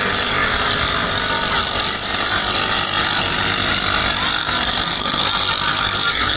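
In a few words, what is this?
boat engine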